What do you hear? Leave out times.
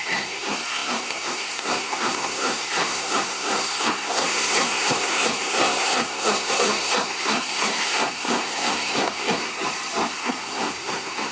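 Southern Railway Schools class 4-4-0 No. 925 Cheltenham, a three-cylinder steam locomotive, pulling away with its train.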